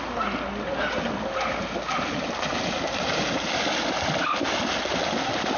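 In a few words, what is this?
dog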